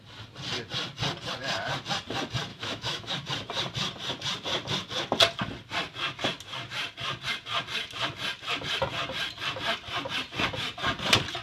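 A hand tool rasped quickly back and forth across a wooden 2x board, about five strokes a second, stopping short near the end, followed by a few light knocks. The strokes are cleaning up a rough, split bandsaw cut.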